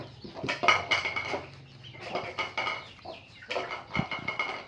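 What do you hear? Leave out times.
Two puppies eating rice and fish from foam trays: a long run of small, quick chewing and smacking clicks.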